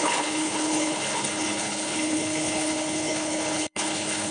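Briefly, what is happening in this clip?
Small electric motor of a belt-driven milling spindle attachment running steadily while a 4 mm milling bit cuts a slot in a brass piston.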